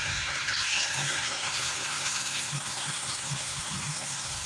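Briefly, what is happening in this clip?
Raw chicken cubes sizzling in hot oil in a non-stick wok, a steady hiss as they start to fry.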